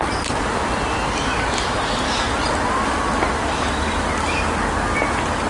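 Outdoor park ambience with birds calling, a steady low background rumble, and a few sharp clicks of high heels striking a tarmac path.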